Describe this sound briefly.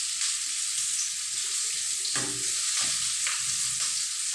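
Garlic and onions sizzling as they are sautéed in a wok over a gas burner, with a metal ladle scraping and clinking against the pan now and then.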